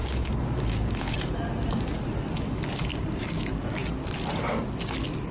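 A bare hand squeezing and mashing steamed bottle gourd leaves with spice paste on a plate, making a run of soft, irregular wet squelches and squishes.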